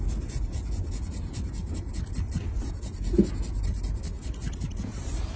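A flat metal blade scraping thick dead skin and callus off a heel: a quick run of short, dry scratching strokes. There is one brief, louder knock about three seconds in.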